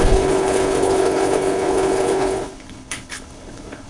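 A steady machine hum with several pitched tones over a hiss cuts off abruptly about two-thirds of the way through. A few faint clicks follow in the quieter stretch.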